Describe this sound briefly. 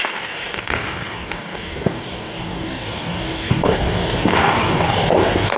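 Aerial fireworks going off: a long, irregular run of sharp bangs and pops, with a few wavering high whistles among them.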